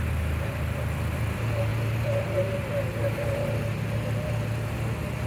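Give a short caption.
Engine of an open side-by-side off-road vehicle running steadily while driving along a gravel road, heard from on board: a low drone with a wavering mid-pitched whine over it.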